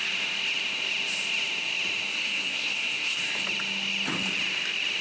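Extrusion blow molding machine running with a steady high whine, a short hiss about three seconds in, and a clunk just past four seconds as the mold opens on the finished sea balls.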